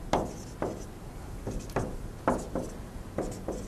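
Marker pen drawing on a whiteboard: a quick series of short strokes, about two a second, as resistor symbols and labels are sketched.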